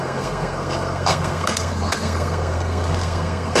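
Ford E-450 ambulance's engine idling with a steady low hum. A few light knocks come between about one and two seconds in.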